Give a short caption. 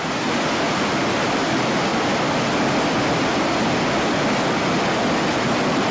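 Loud, steady rush of fast-flowing water.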